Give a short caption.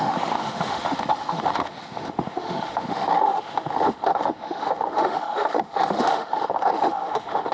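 A long hooked metal rod scraping and knocking inside a beehive's wooden bottom-board entrance, raking out dead bees, with repeated irregular scrapes and clicks.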